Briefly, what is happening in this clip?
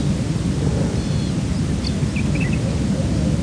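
Wetland ambience: a steady low background rumble with scattered short, high chirps from birds calling.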